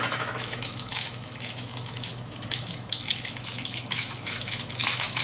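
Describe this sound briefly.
Crinkling and crackling of the sealed plastic packaging around a vape tank as it is worked open by hand.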